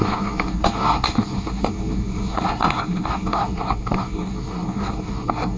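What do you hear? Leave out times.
Irregular clicks and taps of plastic K'nex parts being handled as a drill is fitted to the model engine's crankshaft.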